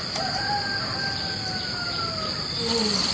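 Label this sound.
rooster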